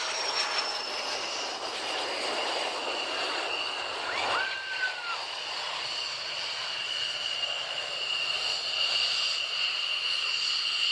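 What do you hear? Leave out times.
F-16 fighter jets' engines with a steady high whine.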